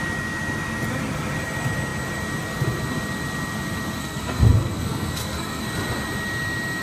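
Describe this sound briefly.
Plastics compounding machinery running: a Banbury mixer line feeding a twin screw force feeder and single screw extruder, giving a steady machine drone with a thin high whine.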